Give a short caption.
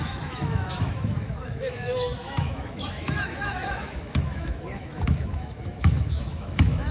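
Basketball being dribbled on a hardwood gym floor during play, repeated low thuds, under spectators' voices and shouts that echo through the gym.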